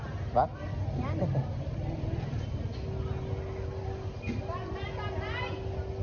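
Market ambience: short bursts of people talking over a steady low engine rumble. A steady hum joins about two and a half seconds in.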